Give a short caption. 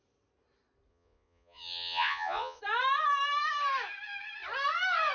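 A woman's high-pitched screams.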